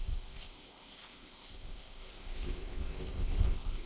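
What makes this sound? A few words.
insect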